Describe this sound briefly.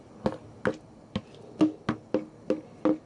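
A spoon knocking and scraping against a plastic mixing bowl as thick beer bread dough is worked out of it into a stainless steel baking pan.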